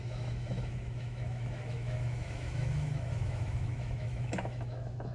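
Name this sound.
hum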